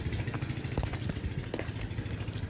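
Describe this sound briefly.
A small engine running steadily, a continuous low hum, with scattered sharp clicks and clatters of footsteps on loose riverbank stones.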